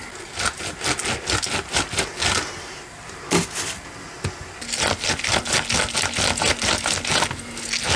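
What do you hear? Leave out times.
Lime halves twisted and pressed on a plastic hand citrus reamer.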